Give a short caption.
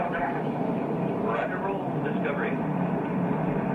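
Recorded launch roar of space shuttle Discovery's rocket engines: a steady, dense rumble played back through loudspeakers into a room, with faint voices over it.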